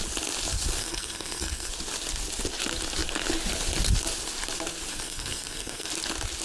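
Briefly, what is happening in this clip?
Mountain bike riding through forest undergrowth: the tyres rustle over fallen leaves and plants brush against the bike.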